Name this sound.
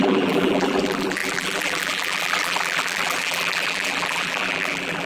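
drum band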